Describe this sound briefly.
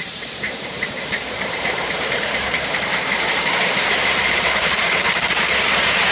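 Live steam miniature locomotive with Walschaert valve gear running along its track almost in mid-gear, a sign its valves are well set.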